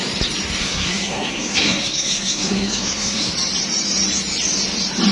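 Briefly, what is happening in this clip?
Outdoor ambience: birds chirping over a steady high insect hiss, with a faint steady low hum underneath.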